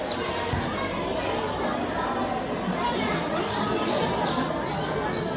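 A basketball bouncing on a painted concrete court, with one clear thump about half a second in, over steady crowd chatter.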